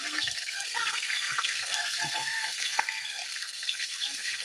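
Fish sizzling and crackling as it fries in hot oil in a metal wok, while a metal spatula turns it in the pan. There is a sharp knock about three seconds in.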